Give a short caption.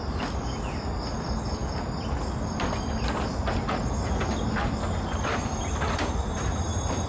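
Forest insects calling.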